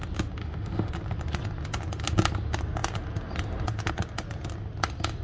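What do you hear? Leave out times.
Wood fire crackling in the firebox of a brick wood-burning cook stove: a dense, irregular run of small pops from the burning boards over a low steady rumble.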